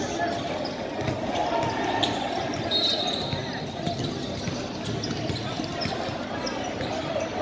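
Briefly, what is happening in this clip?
Indoor basketball gym with spectators talking and a basketball bouncing on the hardwood floor.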